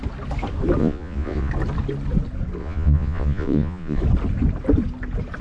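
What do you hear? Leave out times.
Wind buffeting the microphone in a low, uneven rumble, with scattered knocks and handling noise from the boat.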